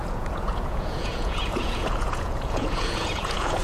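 A hooked smallmouth bass splashing at the water's surface as it is reeled in, with light scattered splashes over a steady low rumble.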